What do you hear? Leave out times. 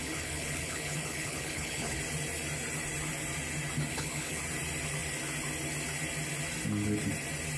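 Steady hiss of running water, with scattered sharp clicks and knocks from hands working the metal fittings of a braided steel toilet supply hose.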